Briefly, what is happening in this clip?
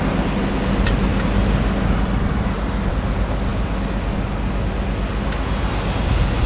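A steady, low engine running, mixed with wind noise on the microphone.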